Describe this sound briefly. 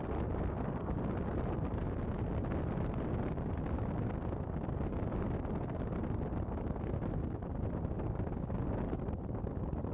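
Steady driving noise of a vehicle travelling along an asphalt road: engine and tyre rumble mixed with wind rushing over the microphone.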